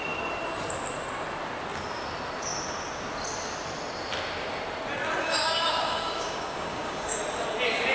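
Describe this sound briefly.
Indoor basketball game sound: a ball bouncing on the wooden court, brief high squeaks and a held high tone early on, and voices over it all, echoing in a large hall.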